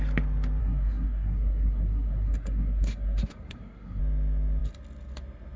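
Steady low 50 Hz hum from a microwave-oven transformer fed a 50 Hz tone by an audio amplifier, with bursts of sharp clicks. The hum cuts out about three seconds in, returns briefly, then cuts off for good at about five seconds as the amplifier disconnects its speaker output.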